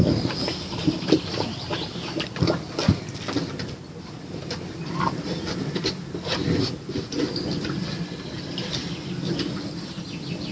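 Water splashing and sloshing in a shallow plastic paddling pool as French bulldog puppies wade and lap at it, with small irregular splashes and drips.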